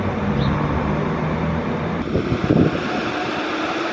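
Coach bus diesel engine idling, a steady low drone, with a few brief irregular knocks a little past halfway.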